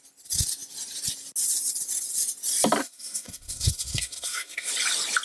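Water poured from a plastic jug into plastic reagent bottles to dilute the graded alcohols, a splashing hiss in stretches, with a few dull knocks of the plastic jug and bottles being handled.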